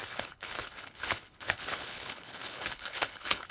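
Plastic mailer bag crinkling and tearing as it is slit open with a scalpel blade and pulled apart by hand, a run of irregular crackles with a few sharper ones.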